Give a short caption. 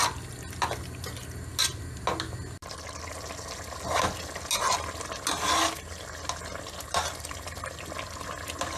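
Metal spoon stirring potato, mince and pea curry in a metal pot, with scattered scrapes and knocks against the pot and a soft sizzle underneath.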